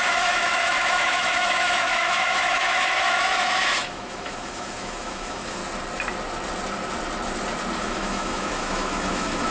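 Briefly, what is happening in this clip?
Bandsaw resawing a thick board lengthwise, the blade cutting steadily through the wood with a constant whine.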